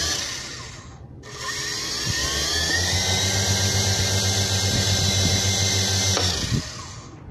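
V-Max HX708 toy RC helicopter's electric motors and rotor blades run up on the throttle while the helicopter is held down in the hand. A short burst fades away about a second in. Then a rising whine spins up to a steady high-pitched buzz and winds down near the end.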